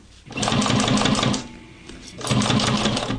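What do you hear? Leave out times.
Juki 1541 industrial walking-foot sewing machine stitching in runs.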